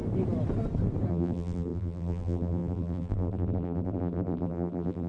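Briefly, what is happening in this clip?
Wind buffeting the microphone, a dense steady rush with a low hum underneath.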